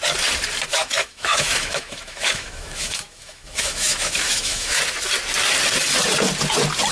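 Corrugated plastic drain pipe being pinched and worked into a hole in a plastic trash-can sump pit: irregular crinkly clicks and scraping of plastic on plastic. There is a brief lull about halfway, then more continuous rubbing.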